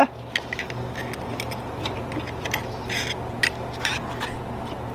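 Irregular metallic clicks, ticks and scrapes of a 4L60E transmission front oil pump being turned and handled by hand while it is checked for damage, over a steady low hum.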